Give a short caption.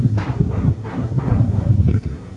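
Strong wind buffeting the microphone: loud, uneven low rumbling in gusts.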